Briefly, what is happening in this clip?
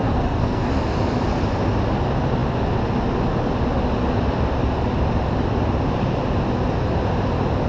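Steady, loud, echoing noise of an indoor go-kart track hall, with kart engines and hall machinery blending into one even din.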